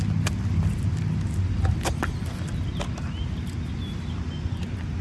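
Outdoor ambience: a steady low rumble with scattered light clicks and taps, two sharper ones near the middle, and a few faint high chirps after them.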